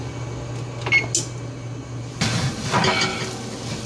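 Electric oven being opened to check baking cod: two sharp clicks a little over a second in, then the rattle and scrape of a metal baking sheet being slid out along the oven rack, over a steady low hum.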